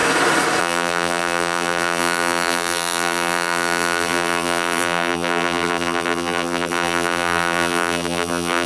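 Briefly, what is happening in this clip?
Old 1K62 metal lathe running and turning steel, a steady machine noise with a few steady tones.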